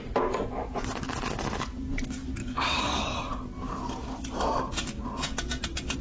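A glass mug set down on a wooden table with sharp clinks. A soda can is cracked open with a short fizzing hiss about two and a half seconds in. Near the end the soda is poured into the glass, with a fast, even run of ticks.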